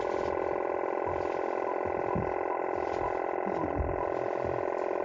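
Two-way radio putting out a steady rush of static from an open, keyed channel, with a narrow, tinny sound; it cuts in abruptly at the start.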